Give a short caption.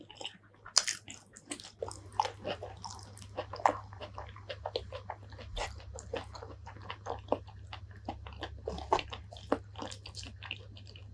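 Close-miked eating sounds: wet chewing of bites of soft green eggplant in chili paste and mouthfuls of rice, with frequent clicks from the mouth and lips.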